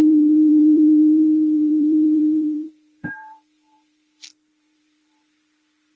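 A meditation bowl bell rung to open the chanting: one low, steady ringing tone with higher overtones that cuts off abruptly about three seconds in. A second, lighter strike follows just after and dies away quickly.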